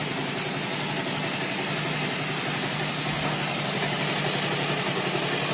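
Bajaj Pulsar's single-cylinder DTS-i engine idling steadily just after a timing chain replacement, running smoothly with no chain rattle.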